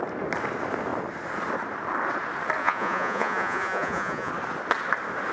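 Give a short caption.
Ice skates scraping and gliding on the ice, with air rushing over the skater-worn microphone, a steady rough noise.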